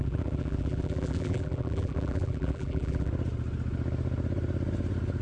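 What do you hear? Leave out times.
Honda Africa Twin parallel-twin motorcycle engine running steadily while the bike is ridden off-road.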